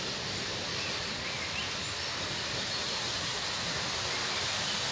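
Steady outdoor background hiss at a wet railway station, with a few faint high chirps about one and a half to two seconds in.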